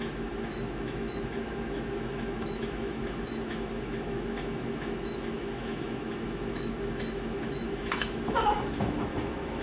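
Office colour photocopier humming steadily while its touch-screen keypad gives short high beeps as the zoom value is entered. Near the end the Start key is pressed with a click and the scanner starts its scan with a brief whirring sweep.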